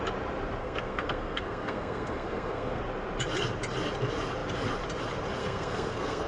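Steady cockpit rumble and hiss of a Boeing 737-800 rolling on the ground after landing, from its idling engines and ventilation. Light clicks and rattles sound through it, with a quick even run of them at about three a second in the second half.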